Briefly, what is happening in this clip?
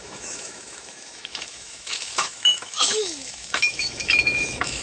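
Tableware clinking: cutlery knocking against plates and glassware.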